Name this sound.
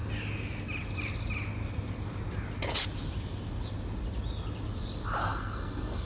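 kitten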